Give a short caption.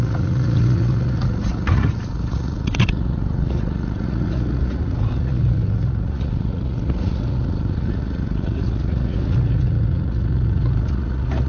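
Outboard motor running steadily at trolling speed, a low even hum.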